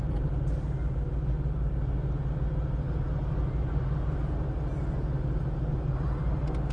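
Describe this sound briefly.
Steady low rumble of motor vehicles running: a deep, even hum that holds without change.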